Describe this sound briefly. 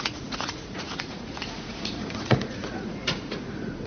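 Scattered light clicks and taps in a small room.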